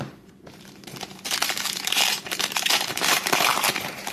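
Foil wrapper of a Panini Prestige football card pack crinkling as it is handled and torn open. A dense run of crisp crackles starts about one and a half seconds in, after a few faint ones.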